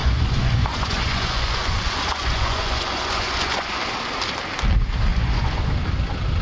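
Car tyres rolling slowly through puddles and wet mud, a steady wet hiss. Wind rumbles on the microphone in the first second and again from about five seconds in.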